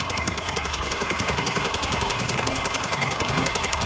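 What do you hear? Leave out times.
1994 Force 40 hp two-cylinder two-stroke outboard motor running steadily at the dock with its cowling off, firing with a fast, even pulse on newly fitted Champion L76V spark plugs after an idle readjustment.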